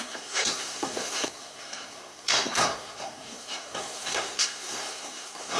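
Scattered small knocks and handling noises, like a door or drawer being moved, with two sharp knocks close together about two seconds in.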